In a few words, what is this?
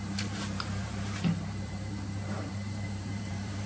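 frying food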